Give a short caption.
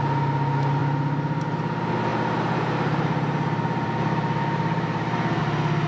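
Class 55 Deltic diesel locomotive 55019, its two Napier Deltic two-stroke opposed-piston engines running hard as it pulls a train past.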